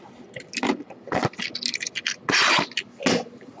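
Trading-card packaging handled and opened by hand: a run of short crinkles and clicks, with a longer crinkling rustle about two and a half seconds in.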